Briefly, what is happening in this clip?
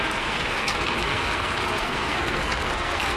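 Rain beating on a roof: a steady wash of rain with scattered sharper drop hits.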